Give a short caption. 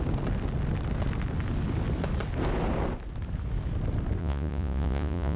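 Strong wind rushing over a camera microphone during a parachute descent under an open canopy.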